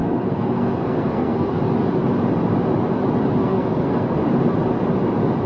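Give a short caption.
Car travelling at motorway speed: a steady rush of tyre and wind noise with the engine underneath.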